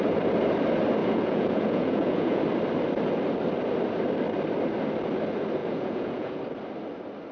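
Steady rolling noise of a railway train running along the track, fading out over the last few seconds.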